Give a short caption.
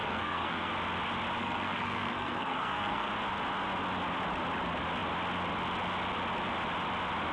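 Engine of a dirt-track racing kart running hard under load, heard from a camera mounted on the kart: a loud, steady engine drone with rough noise over it.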